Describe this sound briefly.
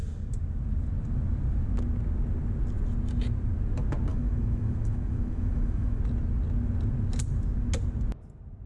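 Steady low rumble and hum of indoor range background noise, with a few faint sharp clicks scattered through it.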